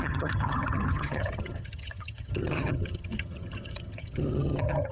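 Shallow seawater splashing and sloshing close to the microphone, with small knocks and a constant low rumble underneath.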